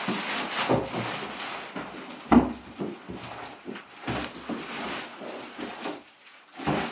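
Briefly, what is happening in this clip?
Clear plastic packaging bags rustling and crinkling as a vacuum cleaner and its parts are unwrapped and pulled from a cardboard box, with occasional knocks as parts are handled and set down.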